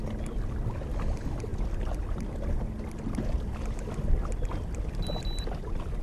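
Wind rumbling on the microphone and water lapping against a small boat's hull, with many small splashy ticks. A faint steady hum stops about four seconds in.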